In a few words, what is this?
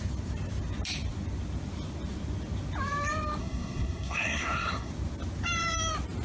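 cat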